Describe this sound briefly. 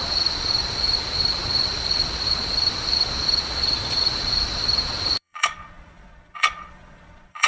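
Night ambience: an insect trilling steadily at a high pitch in rapid pulses.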